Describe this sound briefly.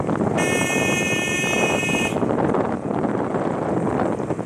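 Wind rushing over the microphone and road noise from a motorcycle on the move.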